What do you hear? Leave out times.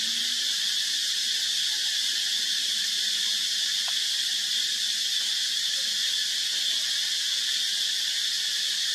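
Steady, loud, high-pitched drone of an insect chorus in the forest, unbroken and unchanging throughout.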